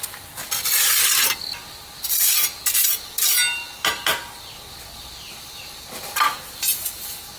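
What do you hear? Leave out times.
Irregular scrapes and sharp clicks of hand work on a hard surface.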